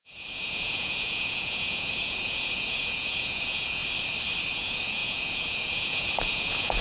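Night insect chorus of crickets trilling steadily, fading in just after the start. Near the end come two footsteps of shoes, about half a second apart.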